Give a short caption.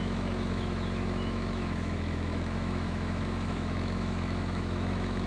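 Mini excavator's diesel engine running steadily.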